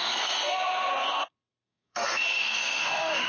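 Pickup basketball in a large gym: a ball bouncing on the hardwood and players' voices echoing around the hall. About one and a half seconds in, the sound drops out to dead silence for under a second, then the same game sound resumes.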